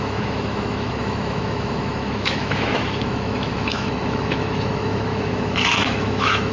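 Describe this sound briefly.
Eating noises: a few soft clicks and mouth smacks.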